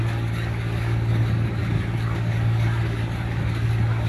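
Mini side-tokri thresher running steadily while crop is fed into it by hand: a continuous, even low hum with no change in pitch.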